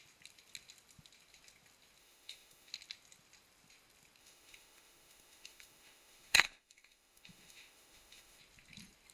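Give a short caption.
Underwater scene: a constant faint crackle of small clicks from the reef.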